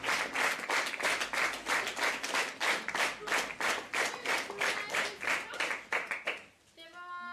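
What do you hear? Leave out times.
Audience applauding.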